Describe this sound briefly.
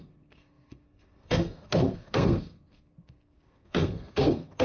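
Hammer blows driving Flexco BR rivets down through a guide block into the fastener plates and conveyor belt, the initial set of the rivets. The blows come in quick sets of three, six sets in all, each blow a sharp metallic clang.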